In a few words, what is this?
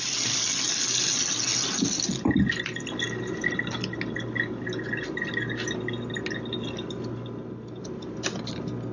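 water tap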